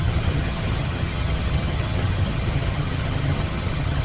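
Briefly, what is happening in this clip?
Helicopter in flight heard from inside the cabin: a loud, steady drone.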